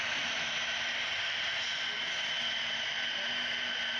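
HO-scale model coal train running on the layout: a steady whir with a couple of steady high tones.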